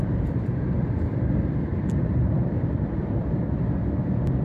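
Steady road and drivetrain noise inside a moving hybrid car's cabin, a low rumble with a few faint ticks.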